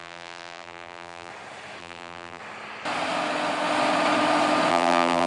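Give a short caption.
John Deere tractor engine running steadily while pulling a Bednar Swifter seedbed compactor through tilled soil, a low hum over a rushing noise from the implement working the ground.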